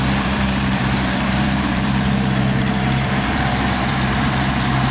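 Scania truck's diesel engine idling, a steady low hum that holds one pitch throughout.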